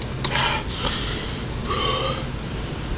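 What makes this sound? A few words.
breathing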